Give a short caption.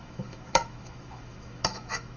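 Metal spoon clinking against a metal baking tray and bowl while spooning and spreading a thick cream mixture: about five short, sharp clicks.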